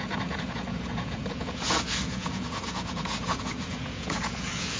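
A china marker scratching briefly on drawing paper a couple of times, with a sharp tap about four seconds in, over a steady low hum.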